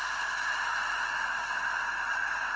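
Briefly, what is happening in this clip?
A slow, controlled human exhalation in a breathing exercise.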